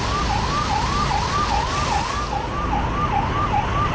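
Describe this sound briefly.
Ambulance siren sounding a quick, repeating rising sweep without a break, over the low rumble of engines in stalled traffic.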